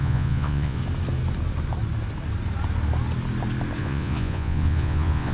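Horses' hooves clip-clopping on a dirt trail, under a steady low rumble.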